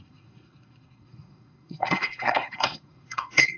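Paintbrush swished and stirred in a glass jar of rinse water for about a second, starting about halfway in, followed near the end by a few short taps, one with a brief ring like the brush knocking on the glass.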